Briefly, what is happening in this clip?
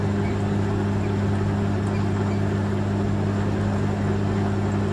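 Fisher & Paykel Washsmart WA8560G1 top-load washing machine running mid-cycle, its motor giving a steady hum under the churning of the load in the tub.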